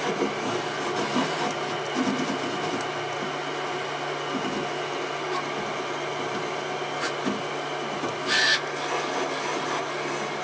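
Qidi Tech X-one2 3D printer printing: its stepper motors drive the print head back and forth with a steady whine of several tones and small irregular clicks. A short hiss comes near the end.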